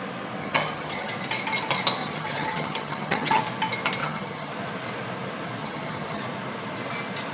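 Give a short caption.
Clinks, knocks and scrapes of a metal cup and canning funnel against a glass jar as boiled snap beans are spooned and packed into the jar.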